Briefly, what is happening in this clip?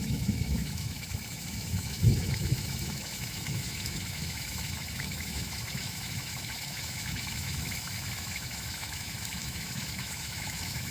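Chicken pieces frying in oily masala in a steel pot over a wood fire, with a steady sizzle throughout.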